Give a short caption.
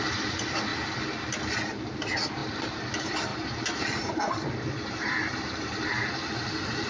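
Metal spatula scraping and clacking against a steel kadai as onion-tomato masala is stirred and sautéed over a steady sizzle.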